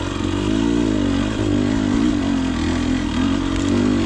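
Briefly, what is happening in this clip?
Husqvarna TE250i two-stroke fuel-injected dirt bike engine being ridden on singletrack. Its pitch rises and falls over and over as the throttle is opened and closed, with a few brief drops in level along the way.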